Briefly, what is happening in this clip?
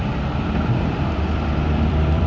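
Truck engines running as loaded trucks drive off a river ferry onto the landing ramp.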